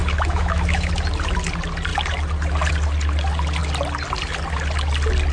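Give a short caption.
Rapid, irregular clicking of computer keyboard typing over a low, steady droning hum.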